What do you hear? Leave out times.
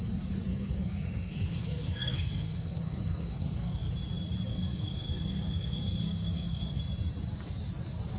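Steady high-pitched drone of insects, unbroken throughout, over a low rumble, with scattered short chirps.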